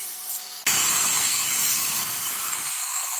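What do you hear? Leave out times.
Electric miter saw running and cutting repeatedly into blocks of old railway-sleeper timber, nibbling out notches with a series of kerfs.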